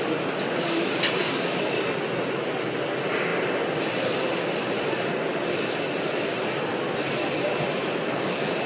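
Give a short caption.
Marchesini packaging machine running: a steady mechanical clatter of its conveyors and transfer arms.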